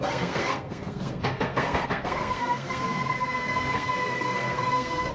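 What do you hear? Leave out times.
Ratcheting box-end wrench working a nut off a suspension link's ball stud, with rasping metal-on-metal clicking in short bursts.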